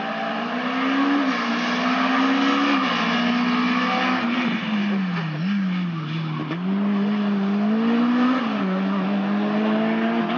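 Rally car's engine (a VW Golf II) driven hard past the listener. Its pitch climbs and drops sharply several times as the driver shifts gear and lifts off.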